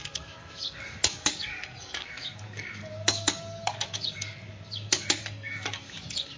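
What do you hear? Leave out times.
Steel lug wrench clinking on the wheel nuts as they are tightened.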